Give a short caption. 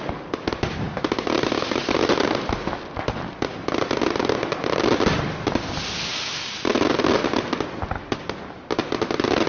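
Aerial fireworks display.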